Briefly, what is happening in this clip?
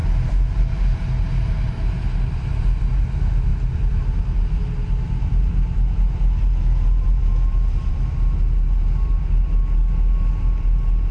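Steady heavy low rumble as a large container ship passes at close range, mixed with wind buffeting the microphone.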